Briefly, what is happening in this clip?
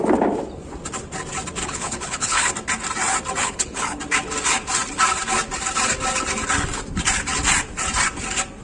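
Hand trowel scraping and spreading cement mortar across a granite slab in rapid, repeated strokes.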